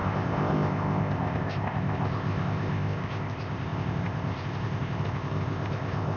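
KTM 390 Duke's single-cylinder engine running steadily at low speed on a rough gravel track, with a steady hiss of wind and tyre noise over it.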